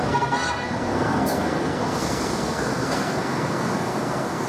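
Medellín Metro train standing at the station platform, with a steady mixed rumble and hum. About half a second in, a short buzzing warning tone sounds, and about one and a half seconds in, a brief high hiss.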